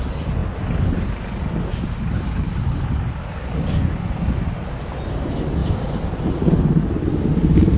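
Street traffic: a heavy road vehicle's engine running close by, its low rumble swelling louder about six and a half to seven and a half seconds in.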